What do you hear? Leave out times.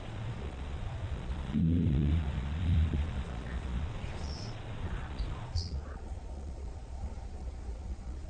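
Lung sounds heard through a stethoscope pressed to the back.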